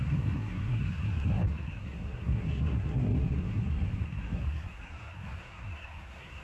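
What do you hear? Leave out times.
Low outdoor rumbling.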